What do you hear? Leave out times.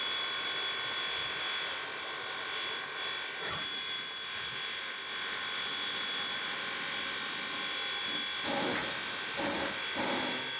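Steam locomotive working.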